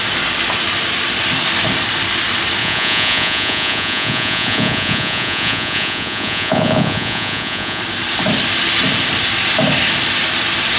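Shredded onions sizzling steadily in oil in a non-stick frying pan as a spatula stirs them, with a few knocks and scrapes of the spatula against the pan. The loudest knock comes a little past halfway.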